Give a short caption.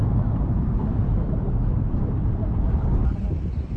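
City street ambience.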